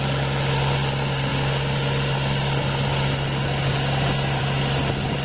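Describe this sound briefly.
Ditch Witch 3700 trencher's engine running steadily.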